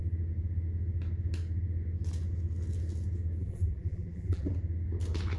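Handling noise: scattered light clicks and rustles as a plastic tag is handled and a steel-bracelet watch is pulled from its fabric pouch, the loudest cluster near the end. A steady low hum sits underneath.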